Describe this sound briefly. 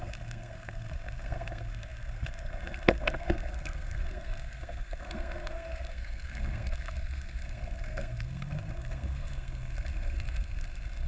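Underwater sound picked up by an action camera in its waterproof housing while snorkeling over a coral reef: a steady low rumble of moving water.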